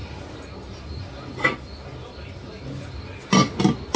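Metal bundt cake pan handled under a dish towel on a wooden cutting board: a faint knock about two seconds in, then a loud clatter of the pan near the end, over a low steady hum.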